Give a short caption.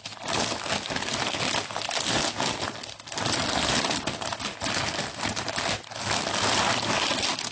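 Plastic packaging crinkling and rustling in irregular bursts, with short pauses, as an embroidery kit's contents are unpacked by hand.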